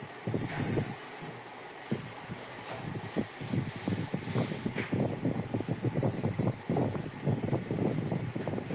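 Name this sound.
sponge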